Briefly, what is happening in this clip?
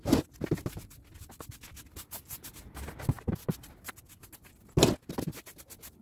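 Stiff broom sweeping grit and debris on tarmac in short, irregular scratchy strokes, with a few louder knocks in between.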